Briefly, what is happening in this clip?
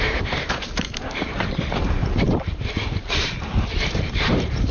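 Horse cantering on turf, its hoofbeats heard from the saddle under a steady rumble of wind on the helmet camera's microphone.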